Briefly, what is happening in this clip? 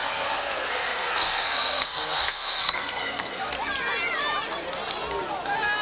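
Football spectators' many overlapping voices shouting and calling out, with no single voice standing out.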